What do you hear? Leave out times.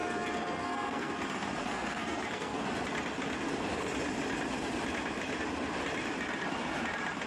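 Passenger coaches of an express train rushing past at speed: a steady roar of wheels on rail with a clickety-clack over the rail joints.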